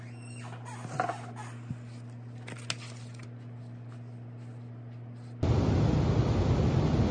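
Pencil scratching on a workbook page, with a few light ticks, over a low steady hum. About five and a half seconds in, this gives way abruptly to a loud, steady hiss of steam jetting out during a steam test.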